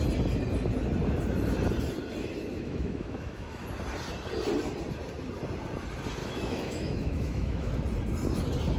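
Double-stack container well cars rolling past close by: a steady rumble of steel wheels on the rails with clattering of the cars, and brief wheel squeal about four seconds in.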